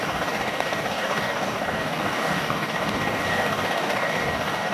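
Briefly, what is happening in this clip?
CMV-22B Osprey tiltrotor running on deck with its proprotors turning: a loud, steady rotor and turboshaft noise with a thin high whine.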